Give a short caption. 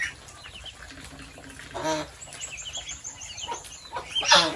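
Ducklings peeping in short, high cheeps.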